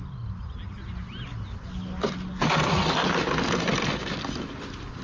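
A sharp knock, then about two seconds of scraping and rustling, over a steady low hum.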